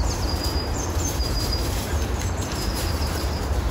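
Small woodland songbirds calling: a quick run of short, high falling notes at the start, then a few thin high notes held briefly, over a steady low rumble.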